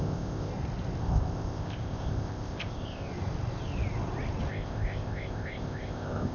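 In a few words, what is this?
songbird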